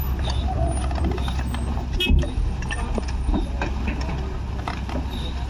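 Heavily loaded sand truck's diesel engine running low and steady as it creeps up the loading ramp onto a ferry, with a heavy thump about two seconds in.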